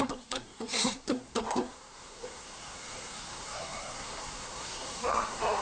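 A quick run of short bursts of laughter and shrieks, about four a second, in the first two seconds, then two short squeals just before the end.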